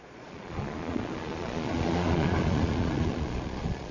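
Ocean wave breaking on the beach: a rushing surf that swells to a peak about two seconds in, then eases as the foam washes up the sand. Wind buffets the microphone throughout.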